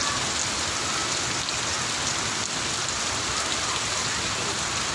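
Heavy rain falling on waterlogged ground, a steady, even rush of rain.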